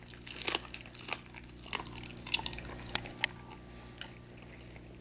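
A dog biting and gnawing at a raw turkey neck: scattered sharp clicks and crunches of teeth on the meat, spaced irregularly and dying away after about four seconds, over a steady low hum.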